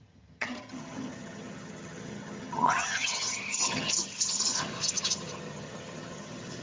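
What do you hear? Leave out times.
Rocket Appartamento heat-exchanger espresso machine pulling a shot and steaming milk at once.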